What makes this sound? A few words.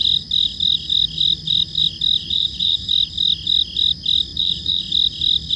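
cricket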